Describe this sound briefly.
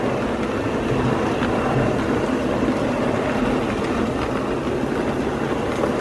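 OO gauge model train of Pullman coaches running along the track, a steady rumble of wheels on the rails with a few faint ticks.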